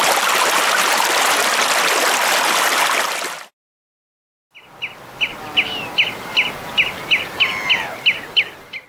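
Steady rushing of running water that cuts off abruptly just before three and a half seconds in. After about a second of silence, a bird calls repeatedly over a faint background: short, sharp chirps that fall in pitch, about three a second.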